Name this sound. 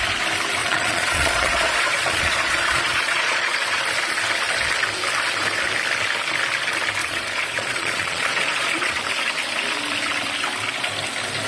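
frying oil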